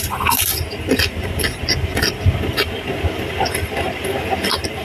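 Close-up crunching of kerupuk (Indonesian prawn crackers) being bitten and chewed: scattered sharp, crisp crackles, the loudest at the first bite and again near the end. The crackers have gone a little soft from sitting out in the air.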